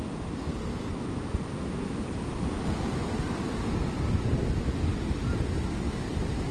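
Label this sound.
ocean waves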